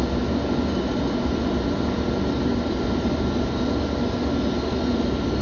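Steady low hum inside a stationary electric passenger train carriage, its on-board equipment running while it stands at a platform, with a faint constant whine above the hum.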